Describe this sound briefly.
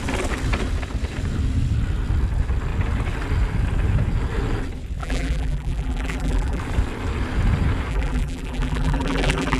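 Mountain bike descending a dirt trail at speed: continuous tyre and trail noise with rattling from the bike, and wind rushing over the chest-mounted camera's microphone as a low rumble.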